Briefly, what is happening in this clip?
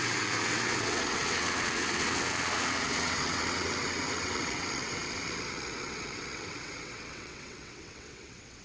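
A 4x4's engine running as it drives through a river ford. It grows louder as the vehicle approaches.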